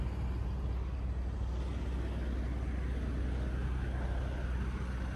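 Diesel semi-truck engine idling: a steady low rumble with a broad hiss over it.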